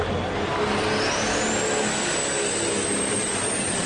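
Pulling tractor's engine running hard at full throttle, with a high whine that rises about a second in and holds.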